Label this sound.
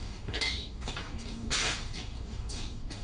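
electric screwdriver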